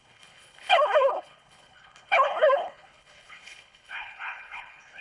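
Boar-hunting dog giving two loud yelping barks, each about half a second long with a wavering, falling pitch, about a second and a half apart, followed by a few softer, shorter whines.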